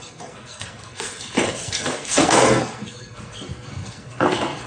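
Three short scraping knocks, the loudest about halfway through: a cup stuck over a kitten's head rubbing and bumping against a baseboard heater.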